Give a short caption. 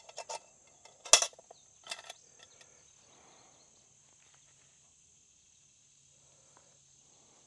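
Steady high-pitched chorus of insects such as crickets, with scattered light clicks and clinks of metal camp cookware being handled and food being spooned into a mess tin.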